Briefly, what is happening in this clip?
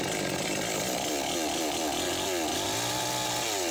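Small two-stroke chainsaw engine being revved up and down again and again with the bar out of the wood, its pitch rising and falling before settling. The saw runs without power, which the owner puts down to a worn body rubber inside the engine.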